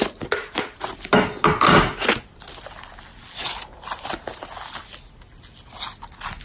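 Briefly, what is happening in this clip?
Slime being squeezed, pressed and pulled by hands: a run of sticky crackles, pops and squelches.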